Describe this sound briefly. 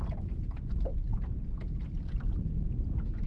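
Strong wind buffeting the microphone, a steady heavy low rumble, with scattered light ticks and slaps over it.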